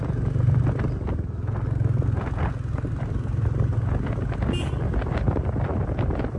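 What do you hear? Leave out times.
Motor vehicle running on the road.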